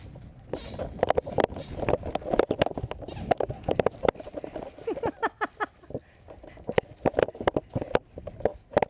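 Greyhound chomping a rubber toy held in its mouth, making a quick, irregular run of squeaks and clicks, several a second.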